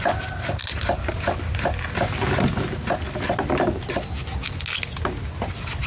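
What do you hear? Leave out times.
Kitchen knife cutting chunks off raw peeled sweet potatoes and potatoes held in the hand, with pieces dropping into a woven bamboo basket: scattered crisp cutting clicks.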